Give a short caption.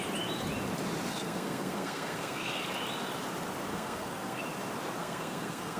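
Outdoor nature ambience.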